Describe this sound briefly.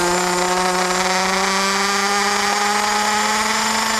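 Small racing motorcycle engine heard from on board, running hard at high revs with its pitch rising and sagging as the throttle is worked.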